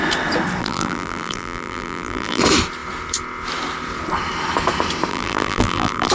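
Handling noises as a small fish is unhooked from a jigging lure by hand: rustling, then scattered sharp clicks and knocks, the loudest near the end.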